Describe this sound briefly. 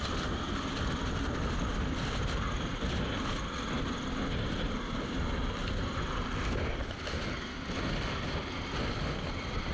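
A small boat's engine running steadily under way, mixed with wind and water noise.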